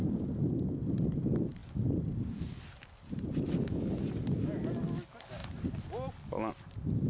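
Footsteps and rustling through tall dry grass and weeds, with heavy low rumble from handling or wind on the microphone, pausing briefly a few times. Near the end come a couple of short pitched calls.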